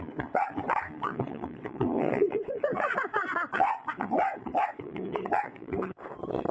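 Boxer dog barking and yipping over and over while swimming, with water splashing around it.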